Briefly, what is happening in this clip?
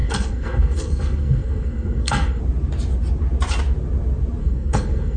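Scattered soft taps and clicks as balls of cookie dough are picked off one aluminium sheet pan and set down on a parchment-lined half-sheet pan, over a steady low hum.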